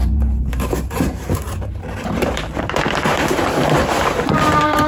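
Plastic snack bags crinkling and cardboard rustling as packs are pulled out of a shipping box, the crackles getting busier about three seconds in. A brief pitched hum sounds near the end.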